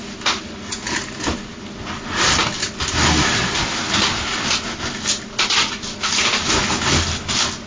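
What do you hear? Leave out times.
A cardboard model-kit box being handled and opened: scuffs, taps and sliding of cardboard and paper.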